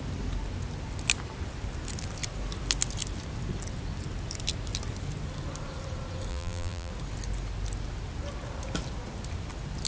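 Long-tailed macaque biting and chewing food held in its hands: scattered sharp clicks and crunches, the loudest about a second in and a small cluster near the end, over a steady low rumble.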